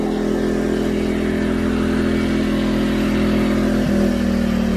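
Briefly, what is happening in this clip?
Portable generator engine running steadily under load while it charges a power station.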